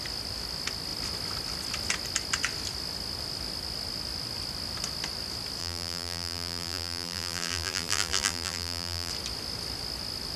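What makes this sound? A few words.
screwdriver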